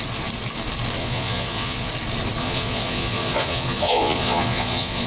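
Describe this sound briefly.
Prawns and vegetables sizzling steadily in a pan.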